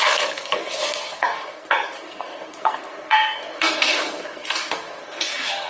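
Green peas poured from a bowl into a stainless steel pot of tomato broth, pushed out with a wooden spoon and then stirred in: tumbling, scraping and wet stirring. A few sharp knocks of spoon and bowl against the pot, one about three seconds in with a brief ring.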